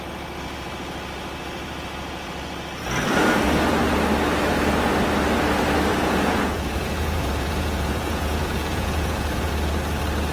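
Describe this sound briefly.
Iseki combine harvester's diesel engine running steadily.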